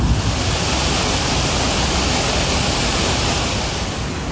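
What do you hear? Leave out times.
Outdoor ambience.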